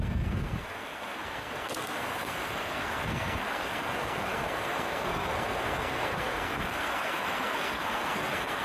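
River water rushing steadily. A low thump lasting under a second comes at the very start, the loudest part, and a single sharp click about one and a half seconds in.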